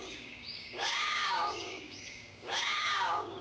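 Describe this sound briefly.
Bird calls.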